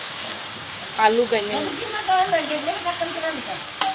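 Cubed potatoes and aubergine frying in a kadhai on a gas stove, with a steady sizzle. A woman's voice speaks over it from about a second in.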